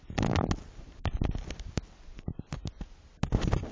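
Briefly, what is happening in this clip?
Handling noise: cloth rustling and rubbing over a phone's microphone, with irregular clicks and knocks.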